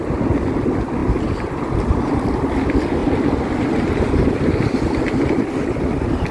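Wind rushing steadily over the microphone of a camera on a moving bicycle, a continuous low rumble with no distinct events.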